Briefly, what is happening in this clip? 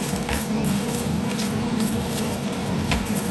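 Thinly sliced raw beef, wet with a soy-sauce, cornstarch and oil marinade, being stirred with wooden chopsticks in a bowl: soft wet squishing with scattered small clicks as the chopsticks work through the meat.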